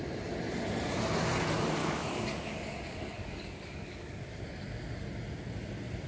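Steady low rumble of road traffic, with a car passing close by about one and a half seconds in, swelling and fading.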